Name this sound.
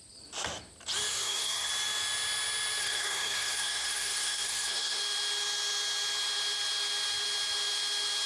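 cordless drill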